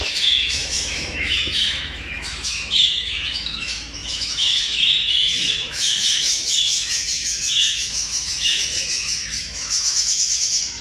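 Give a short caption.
Lacewing budgerigar warbling: a rapid, continuous high-pitched chatter of chirps and squeaks.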